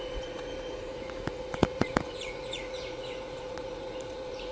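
Steady hum from a solar-fed inverter welding machine idling with no arc struck, with a few sharp clicks around two seconds in and short bird chirps later on.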